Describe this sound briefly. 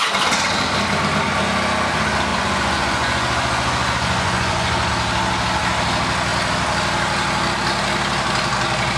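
2016 Harley-Davidson Police Road King's V-twin with a Rinehart exhaust being started.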